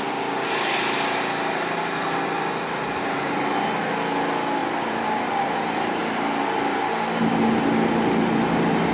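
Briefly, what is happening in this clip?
R46 subway train standing in the station, its equipment giving a steady mechanical hum with several held tones.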